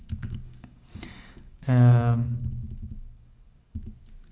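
Typing on a computer keyboard: scattered keystroke clicks, sparser and fainter in the second half. About one and a half seconds in, a drawn-out voiced hesitation sound ('uhm') lasts about a second.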